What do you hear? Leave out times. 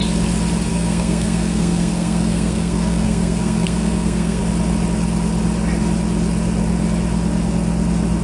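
Steady low mechanical hum of a motor running, with a faint click or two.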